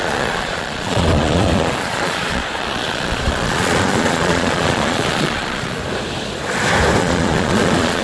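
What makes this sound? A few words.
sea waves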